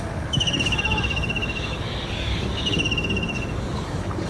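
Two high, rapid trills from a small animal, the first about a second and a half long and the second about a second, with a short gap between them, over faint steady background noise.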